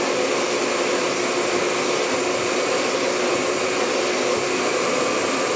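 Vacuum cleaner running steadily: a loud, even rush of air with a constant hum.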